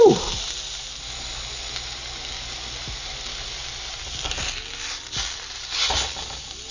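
Seasoned snakehead fillet frying in a hot pan with a steady sizzle. A brief pitched squeak comes right at the start, and a few light scrapes follow in the second half as the fillet is moved in the pan.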